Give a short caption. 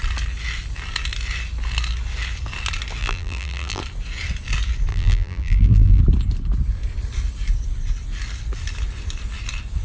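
Aerosol spray paint can hissing steadily as paint is sprayed onto a concrete wall, cut off briefly a few times between strokes.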